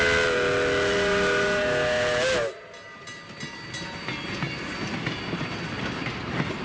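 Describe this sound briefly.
Steam locomotive whistle, a steady multi-note chord, sounding the grade-crossing signal of two long blasts, one short and one long, the last blast the loudest.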